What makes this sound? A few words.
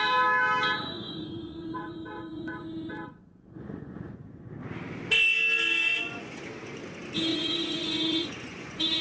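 vehicle horn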